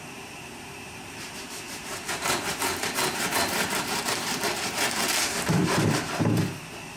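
A knife sawing back and forth through a loaf of homemade rye bread, a run of rasping strokes starting about one and a half seconds in, followed by a few dull knocks near the end.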